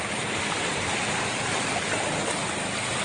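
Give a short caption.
Sea surf washing against shoreline rocks: a steady rushing noise, with wind on the microphone.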